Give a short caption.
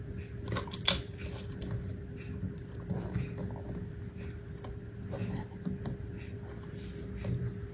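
Soft handling noises of a microSD card being pushed into a security camera's card slot.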